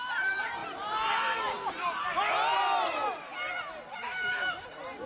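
Several voices shouting and calling over one another around a football pitch, building to a dense peak of overlapping shouts about one to three seconds in.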